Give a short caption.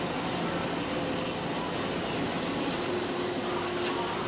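Ship's machinery running steadily: a constant mechanical drone with a low hum.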